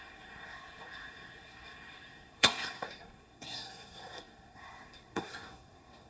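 Metal spatula scraping and clanking against a pan while ghee is stirred into roasted gram flour (besan) for laddus. Faint and soft at first, then a few sharp scrapes and knocks starting about two and a half seconds in.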